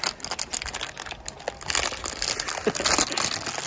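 Plastic bag crinkling and a cardboard box being handled as a new motorcycle drive chain, sealed in plastic, is pulled out of its packaging: an irregular, continuous rustle and crackle.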